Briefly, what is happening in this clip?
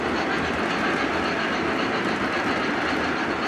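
Model train of MTH military flat cars rolling along layout track: a steady rumble and clatter of wheels on rail.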